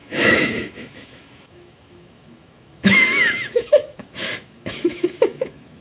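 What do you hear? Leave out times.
A man laughing breathlessly.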